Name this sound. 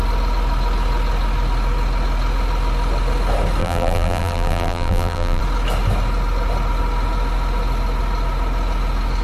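heavy machinery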